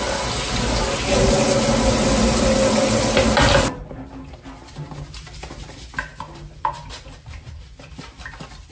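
Kitchen tap running into a stainless steel sink while a dish brush scrubs a part under the water; the water noise cuts off suddenly about four seconds in. After that, only faint light taps and rubbing as baking soda is shaken from a cardboard box into the sink.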